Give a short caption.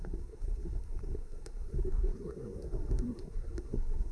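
Water rushing and sloshing around an underwater camera.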